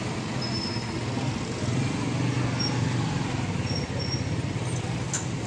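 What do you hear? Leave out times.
Steady low rumble of street noise with a few faint high chirps.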